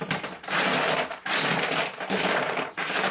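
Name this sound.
toys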